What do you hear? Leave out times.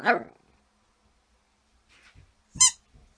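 Yorkshire terrier yapping in short, high-pitched barks spread through the stretch.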